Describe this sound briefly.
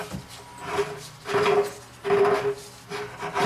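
Ratchet wrench with a 1.5-inch element socket clicking in several bursts of rapid clicks, with a ringing metallic note, as the lower heating element of an electric water heater is unscrewed. A few single metal knocks fall between the bursts.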